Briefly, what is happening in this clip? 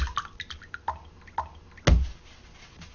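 Watercolour painting sounds.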